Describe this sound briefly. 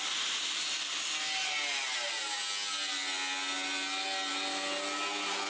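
Handheld angle grinder cutting through the sheet-steel lip of a car body panel. The motor's pitch wavers as the wheel bites and eases.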